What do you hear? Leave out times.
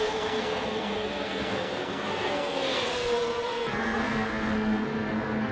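A pack of GT race cars passing at racing speed, several engines at once, their pitch sweeping up and down through gear changes as car after car goes by.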